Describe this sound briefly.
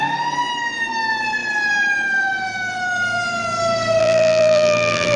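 Fire truck siren on a 1987 LTI quint aerial ladder truck.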